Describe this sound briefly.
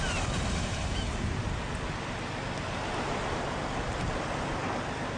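Wind rumbling on the microphone over a steady wash of small waves on a shingle beach.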